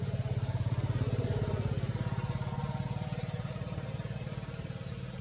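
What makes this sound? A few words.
vehicle engine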